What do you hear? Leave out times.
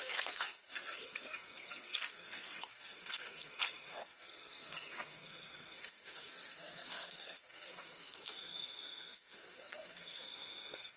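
Night insects: a steady high-pitched cricket-like trill.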